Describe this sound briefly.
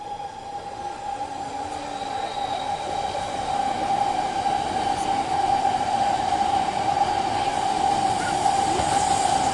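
Shinkansen and commuter trains running along the tracks below.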